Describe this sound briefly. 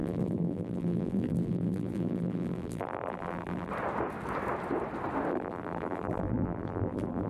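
Thunder rumbling and rolling through a thunderstorm, with rain falling.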